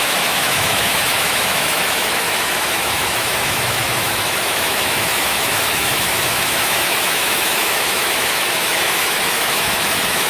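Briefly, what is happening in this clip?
Heavy tropical downpour: a steady, loud hiss of rain falling hard on roofs and a flooded street.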